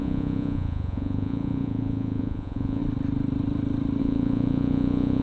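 Yamaha WR155R's single-cylinder engine running at low, steady revs through an aftermarket racing exhaust as the bike rolls slowly in traffic. The note dips briefly twice, about one and two and a half seconds in.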